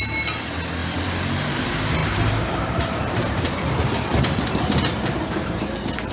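A thrown throwing knife strikes the wooden target near the start with a sharp clank and a brief metallic ring. After it comes a steady low rumbling mechanical noise, over a constant high insect buzz.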